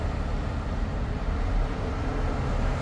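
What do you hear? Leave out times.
Steady rumble of a vehicle driving on a highway.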